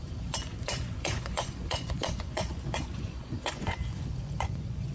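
A run of sharp, hard knocks, about three a second for some two and a half seconds, then two fainter knocks further apart.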